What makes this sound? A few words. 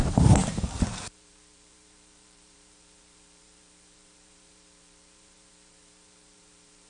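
applause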